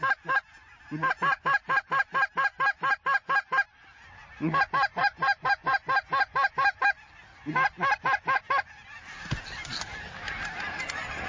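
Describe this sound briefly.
Snow geese calling.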